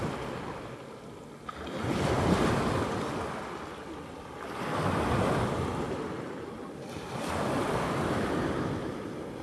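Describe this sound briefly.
Sea waves washing up on the shore.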